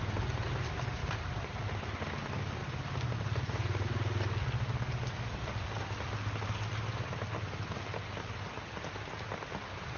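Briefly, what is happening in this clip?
Steady patter of rain falling on the street.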